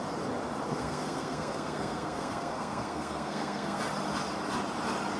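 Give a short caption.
Peppercorn A1 steam locomotive 60163 Tornado and its coaches running slowly into a station, a steady rumble of wheels on rail that grows somewhat louder as the train draws closer.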